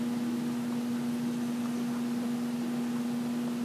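A steady hum at one pitch, with a fainter overtone, over a soft even hiss.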